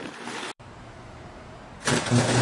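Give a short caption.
Sustained high-voltage electrical arc at a power-pole insulator: a continuous harsh buzzing hiss over a steady low hum.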